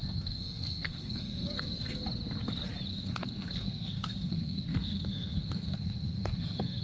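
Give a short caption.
Steady high-pitched chorus of insects, like crickets, with faint irregular footsteps.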